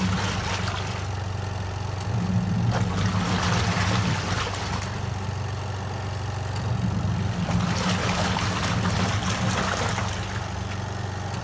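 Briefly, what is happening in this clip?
Crafft CRB80-789ST twin-tub washing machine in its wash cycle: a steady motor hum.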